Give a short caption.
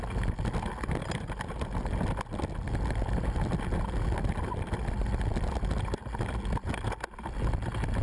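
Wind buffeting the microphone of a bike-mounted action camera, with the mountain bike rattling over a rough hill track.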